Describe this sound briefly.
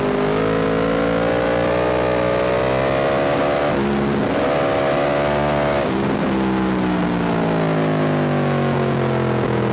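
Sport motorcycle engine at track speed, revving up through the gears with sudden pitch drops at each upshift, and falling in pitch under engine braking into corners, with wind noise over the microphone.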